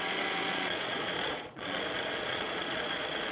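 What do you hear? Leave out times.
Electric hand blender with a chopper-bowl attachment running, chopping basil leaves and walnuts into pesto.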